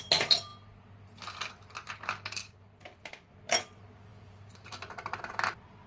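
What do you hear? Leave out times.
Ice cubes dropped one at a time into two glass tumblers, clinking sharply against the glass. There are about a dozen separate clinks.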